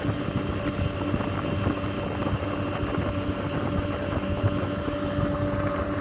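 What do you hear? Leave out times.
Boat engine running steadily, a continuous droning hum with a fixed pitch.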